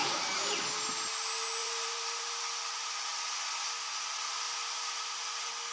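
Wood router on a home-built CNC machine switching on: its motor spins up with a rising whine over the first second or so, then runs steadily at full speed with a high whine.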